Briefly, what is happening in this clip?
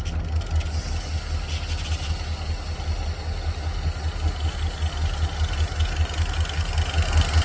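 Boise Valley Railroad diesel locomotives running.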